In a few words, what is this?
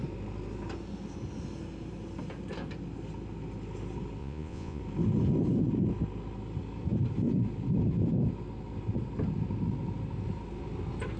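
backhoe loader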